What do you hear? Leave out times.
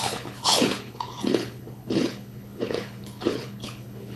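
Close-up crunching and chewing of crispy deep-fried chicken skin.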